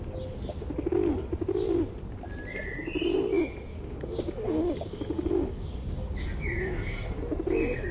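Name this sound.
pigeon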